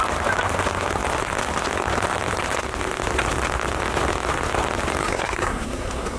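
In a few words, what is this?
patter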